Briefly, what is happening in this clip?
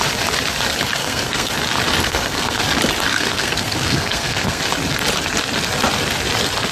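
Steady crackling rush of riding along a gritty path: tyres rolling over grit and leaves, with wind on the microphone.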